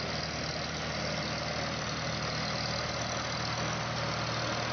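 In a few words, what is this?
tractor engine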